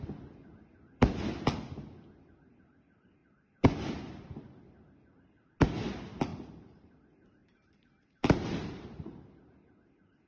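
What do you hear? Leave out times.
A 2-inch, 49-shot firework cake firing.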